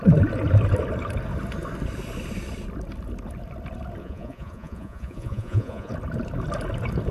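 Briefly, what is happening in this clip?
Scuba breathing heard underwater.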